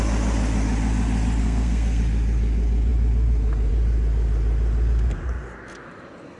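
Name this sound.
boat engine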